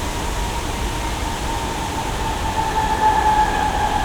allotment, Treptow, Berlin - garden ambience
lovely garden plot, this spot is directly affected by the planned motorway, the two houses at the end of nearby Beermannstr. will disappear too.
Sonic exploration of areas affected by the planned federal motorway A100, Berlin.
(SD702, Audio technica BP4025)
Deutschland, European Union, 17 May 2013